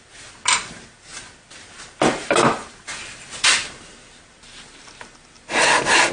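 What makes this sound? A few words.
hand plane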